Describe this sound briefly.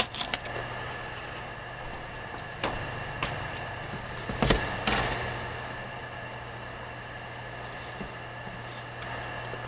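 Scattered short rustles and taps from a plastic transparency stencil and its tape strips being peeled off a painted board and the piece being handled, over a steady low hum.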